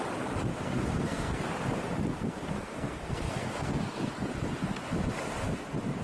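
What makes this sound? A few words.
waves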